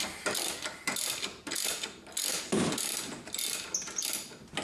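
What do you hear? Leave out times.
Hand ratchet wrench clicking in quick repeated bursts as bolts are turned.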